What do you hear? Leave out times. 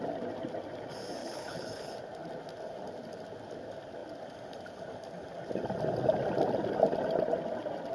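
Scuba diver breathing through a regulator underwater. Each breath is a short hiss.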